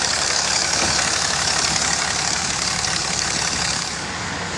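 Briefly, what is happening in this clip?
Dodge Ram 5500's Cummins diesel engine idling.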